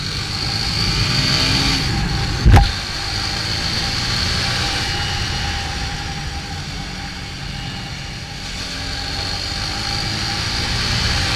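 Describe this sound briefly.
TVS Apache RTR 200's single-cylinder engine running under way, its carburettor freshly tuned, pulling up through the speeds, with wind noise on the microphone.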